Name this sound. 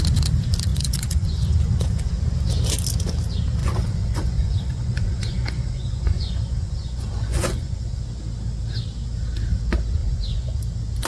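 knife strike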